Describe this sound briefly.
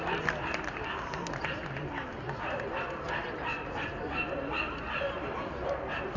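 Many voices shouting and calling over one another, with scattered short sharp knocks.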